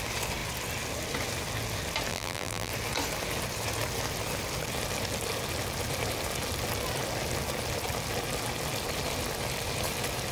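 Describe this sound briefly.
Pork belly and duck eggs simmering in a sugary braising liquid in a pot: a steady bubbling sizzle, stirred with a wooden spoon.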